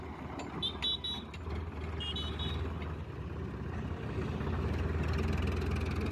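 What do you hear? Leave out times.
Sonalika DI 50 tractor's diesel engine running steadily as it pulls a trailer loaded with wet river sand.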